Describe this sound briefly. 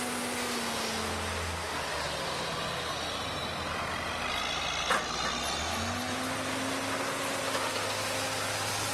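John Deere 7710 tractors' six-cylinder diesel engines working under load while packing a maize silage clamp, their pitch rising and falling as they climb and come back down the heap.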